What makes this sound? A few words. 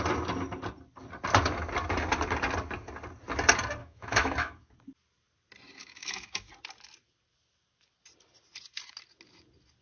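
marbles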